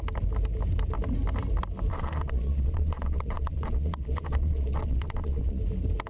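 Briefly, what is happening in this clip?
Car tyres rumbling over a wet cobblestone street, heard from inside the cabin: a loud, heavy low rumble with a rapid, irregular rattling and clicking.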